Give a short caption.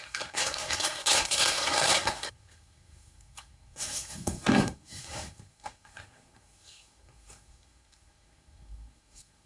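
Plastic speedometer housing of a Honda Scoopy i being handled and worked apart.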